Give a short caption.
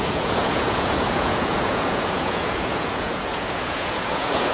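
Ocean surf washing on a beach.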